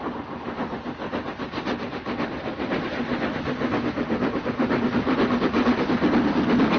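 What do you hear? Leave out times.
Steam locomotive SDJR 7F 2-8-0 No. 53808 working a train.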